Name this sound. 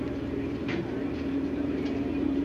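hum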